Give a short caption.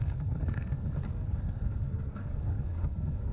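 Bicycle rolling over brick paving and cobblestones: a steady low rumble of tyres and wind buffeting the microphone.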